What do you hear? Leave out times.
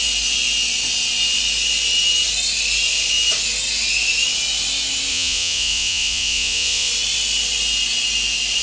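Syma S110G mini RC helicopter in flight: a steady high-pitched whine from its small electric motors and coaxial rotors.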